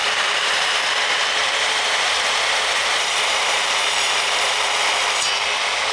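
Electric mitre saw motor running at full speed with a steady high whine as its blade cuts crosswise through a deer's hoof. A sharp click comes near the end.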